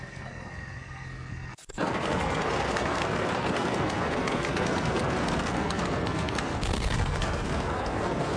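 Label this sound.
fire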